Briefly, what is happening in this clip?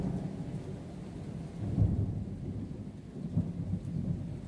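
Thunder rumbling over steady rain.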